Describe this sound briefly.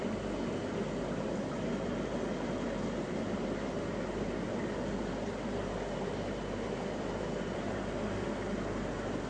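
Steady rushing hum of aquarium equipment, air pumps and filters, running without a break.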